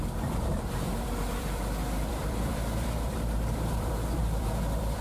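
Isuzu Elf's diesel engine running steadily under way, with road noise, heard from inside the cab as a constant low drone.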